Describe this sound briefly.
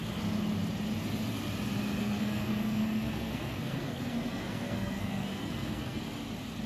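Dennis Eagle Olympus Elite bin lorry running with a steady engine hum while its rear lift empties wheelie bins.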